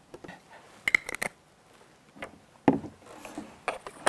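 Plastic camera body cap and lens caps being twisted onto a DSLR body and lens: a quick cluster of faint clicks and snaps about a second in, and another click near three seconds.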